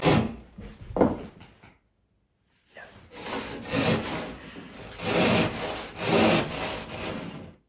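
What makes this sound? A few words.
hand saw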